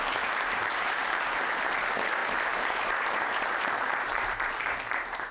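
Audience applauding, steady for several seconds and then dying away near the end.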